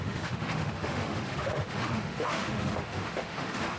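Steady wind and water noise around a moored catamaran, with faint clicks of rope and pliers being worked at a deck eyelet.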